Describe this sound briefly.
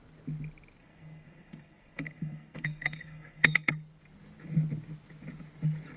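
Sports prototype race car's engine idling at a standstill, a low steady hum, while a person moves about in the cockpit beside the on-board camera, giving a series of sharp knocks and clunks.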